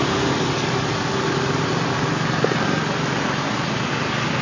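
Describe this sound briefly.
Steady low hum and hiss of background noise.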